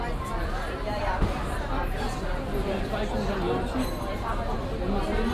cologne, krebsgasse, eisladen unter vordach
lebhafter betrieb am eiscafe, nachmittags
spezielle akustische verdichtung da unter grossem vordach gelegen
soundmap nrw: social ambiences/ listen to the people - in & outdoor nearfield recordings
2 August 2008